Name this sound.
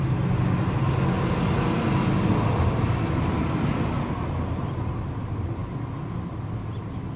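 woodpecker chicks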